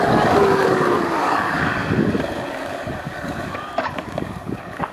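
Skateboard wheels rolling on smooth concrete, a steady rumble that is loudest in the first couple of seconds and then fades, with a few light clicks near the end.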